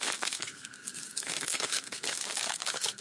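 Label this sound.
plastic packaging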